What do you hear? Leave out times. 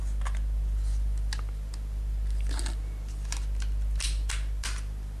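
Scattered light clicks and taps, about eight of them.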